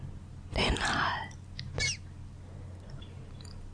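Close-miked, soft, wet clicks and a brief breathy hiss as oiled fingertips work coconut oil into the cheeks and chin: one click about a second in trailing into a short hiss, and another click at about two seconds. The rest is quiet.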